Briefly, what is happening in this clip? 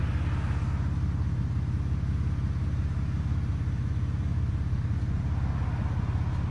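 Steady low rumble of a vehicle in motion, with a few short swells of hiss over it.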